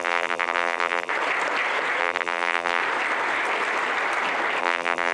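A congregation applauding: many people clapping steadily.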